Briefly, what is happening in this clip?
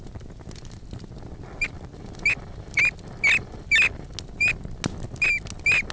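Mouse squeaking in short high chirps, in two quick bouts.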